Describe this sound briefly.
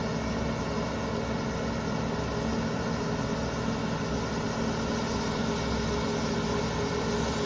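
Airport crash-tender fire truck's heavy engine running with a steady, deep, many-pitched drone.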